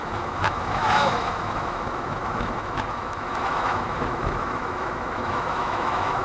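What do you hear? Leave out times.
Loud, steady engine and road noise inside a Škoda Rapid 1.6 MPI's cabin, picked up by a dashboard camera.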